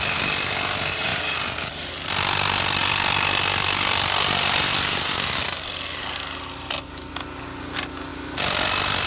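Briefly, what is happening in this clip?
Handheld jackhammer breaking into sandstone in long runs.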